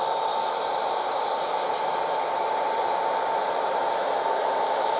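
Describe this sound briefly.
HO-scale model diesel locomotives running past, their Tsunami 2 sound decoders playing diesel engine sound through small tablet and sugar-cube speakers.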